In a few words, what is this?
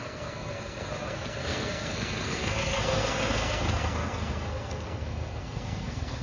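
vehicle engine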